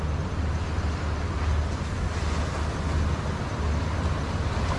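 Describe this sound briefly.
Sea surf washing onto a sandy beach, a steady rushing noise that swells now and then as larger waves break, over a constant low rumble of wind on the microphone.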